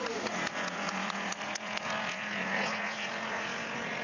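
Audi Quattro rally car passing at speed and pulling away, its engine note falling at first as it goes by, then holding steady, with scattered sharp pops and cracks.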